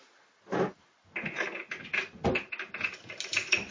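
A single knock about a second in, then a rapid run of metallic clicks and clanks from hand tools working on the spindle of a home-built wooden milling machine as the Jacobs drill chuck is taken off.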